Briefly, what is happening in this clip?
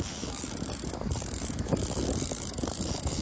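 Fishing reel being cranked, its gears giving a dense run of irregular clicks as a hooked fish is reeled in, with wind buffeting the microphone.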